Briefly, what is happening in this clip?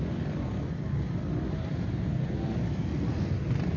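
Several off-road motorcycles riding past at close range one after another, their engines running and revving.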